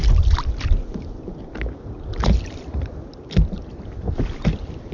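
Water splashing beside a small inflatable boat as a caught fish goes back into the sea, and several sharp knocks of fishing gear being handled on board. Wind rumbles on the microphone throughout.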